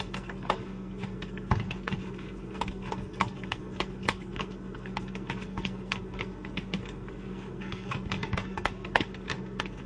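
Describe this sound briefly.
A metal fork clicking and scraping against a plastic food container as ranch dressing, buffalo hot sauce and cream cheese are stirred together: many irregular quick clicks, over a steady low hum.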